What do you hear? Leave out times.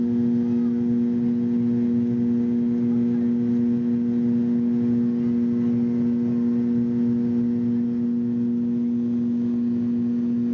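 McDonnell Douglas MD-87's tail-mounted Pratt & Whitney JT8D turbofan heard from inside the cabin during the climb after takeoff: a loud, steady drone with a low hum and a few held tones that do not change.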